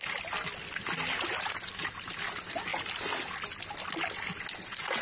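A heap of small live fish flapping and splashing in shallow water as hands grab and sort through them: many short, irregular wet slaps and splashes.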